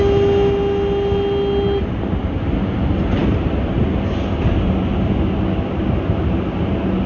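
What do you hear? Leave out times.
Rubber-tyred Mexico City Metro Line 2 train running, a steady rumbling noise with a low hum.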